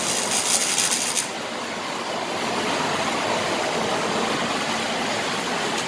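Welding arc crackling and hissing on the new exhaust pipes under the car for about a second and a half, then cutting off. A steady rushing shop noise continues after it.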